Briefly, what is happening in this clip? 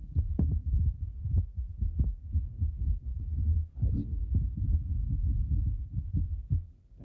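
Microphone handling noise: irregular low thumps and rumble with a few sharp clicks, the lectern microphone being knocked or brushed.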